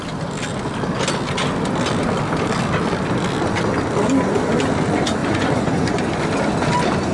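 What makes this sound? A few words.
steam locomotive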